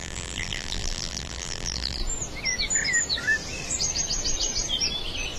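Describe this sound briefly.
Several songbirds singing at once: overlapping chirps, short sweeps and rapid trills with no break.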